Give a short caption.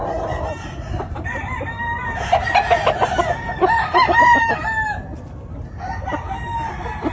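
Game roosters crowing again and again, about ten crows in all, some from different birds overlapping one another.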